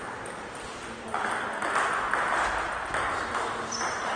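Table tennis ball ticking in a series of short, sharp clicks as it bounces on a hard surface.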